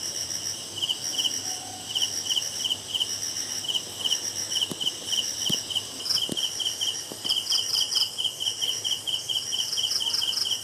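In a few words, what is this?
cricket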